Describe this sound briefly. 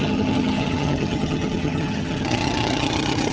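BMW 318iS 1.8-litre four-cylinder engine revving hard as the car is driven on test. Its pitch climbs and drops repeatedly.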